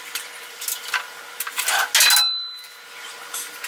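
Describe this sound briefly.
Metal clinking and knocking as hand tools and loose steel parts are handled against a steel truck frame: scattered light clicks and taps.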